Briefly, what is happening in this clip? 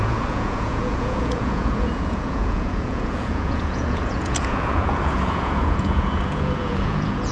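Steady street traffic and rumble heard from a moving bicycle.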